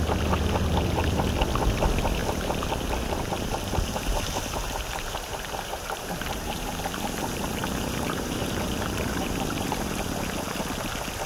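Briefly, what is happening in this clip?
Running water in a field recording: a steady rush with dense trickling and splashing.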